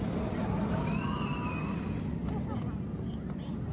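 Steel roller coaster train running along its track with a steady low rumble, with faint voices in the background.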